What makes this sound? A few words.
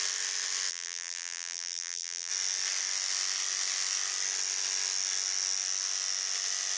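hair clippers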